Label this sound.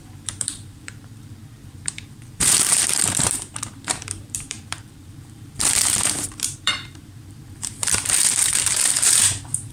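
bean sprouts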